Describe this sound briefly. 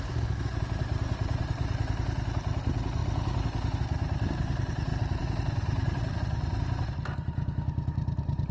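Aprilia RSV sport bike's engine heard from on board while riding.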